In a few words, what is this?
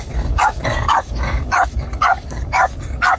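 dog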